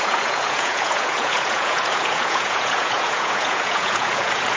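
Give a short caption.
Steady rush of flowing water, like a small waterfall or stream, with faint quick high trills now and then.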